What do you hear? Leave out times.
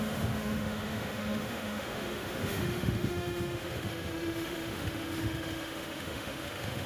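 Steady motor vehicle engine and road noise.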